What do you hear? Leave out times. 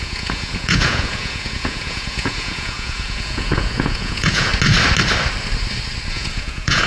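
A ground-level firework cake firing, about ten sharp reports at irregular intervals, some in quick pairs, over a steady hissing crackle.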